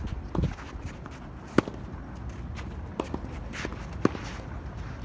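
Tennis ball struck by rackets during a doubles rally: a few sharp hits, the loudest about one and a half seconds in and another strong one about four seconds in, with players' footsteps scuffing on the court.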